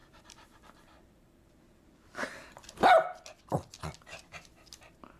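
Poodle panting close to the microphone in quick breaths, with a few louder huffs and one short, loud bark about two and a half seconds in.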